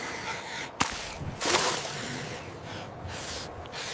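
Water splashing and sloshing around a struggling cow, with a sharp crack about a second in.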